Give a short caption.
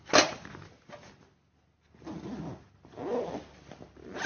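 A fabric school backpack being packed and closed: books slid in, the bag's fabric rustling, and its zipper pulled shut.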